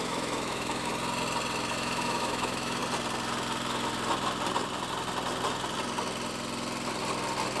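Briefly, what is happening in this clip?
Honda rear-tine tiller's small gasoline engine running steadily under load as its tines churn through dry soil.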